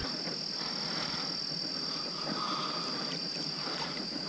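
Steady high-pitched trill of a lakeside chorus of frogs and insects, with a few faint knocks near the end as a paddle is lifted against the aluminium jon boat.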